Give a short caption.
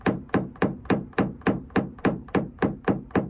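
Paintless dent repair tap-down: a small plastic-headed PDR hammer strikes a tap-down punch held against the car's quarter panel.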